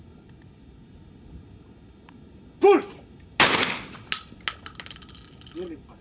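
A short shout calling for the clay, then about a second later a single loud blast from a 12-gauge Baikal semi-automatic shotgun with a ringing tail, followed by a few fainter sharp clicks.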